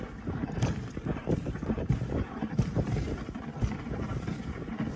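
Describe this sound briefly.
Dog sled running over a packed snow trail: a steady low rumble from the runners on the snow, with frequent knocks and jolts, and wind buffeting the microphone.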